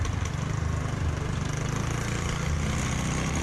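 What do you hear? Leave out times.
Motorcycle heard from the saddle while riding: a steady low engine rumble mixed with road and wind noise.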